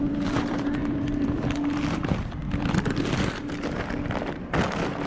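Fast-food restaurant ambience: a steady rushing noise of kitchen equipment under a constant low hum, with a few knocks of handling as the camera is carried.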